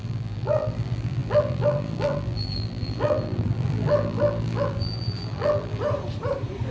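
A dog barking over and over, short barks about two half a second in quick runs, over a steady low hum.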